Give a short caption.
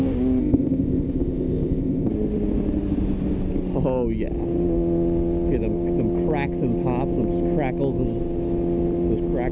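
Yamaha YZF-R6's 600 cc inline-four engine pulling through the gears, its pitch dropping at each upshift.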